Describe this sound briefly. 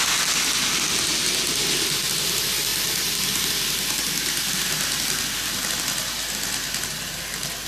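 N gauge model train, a Microace Seibu 4000 series four-car set, running on its track: a steady rolling hiss of the wheels with faint clicks.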